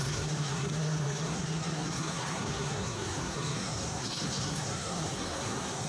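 Steady low hum and hiss of a stove burner heating a steel pot of milk coffee at the boil, with a couple of faint clicks about two and four seconds in.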